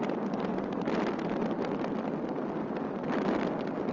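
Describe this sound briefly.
Steady rushing of wind on the microphone mixed with road noise from a moving vehicle, with a few light knocks scattered through it.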